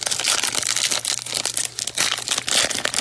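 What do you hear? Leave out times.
Plastic-foil trading-card pack wrapper crinkling and tearing as it is ripped open by hand, a dense, irregular crackle throughout.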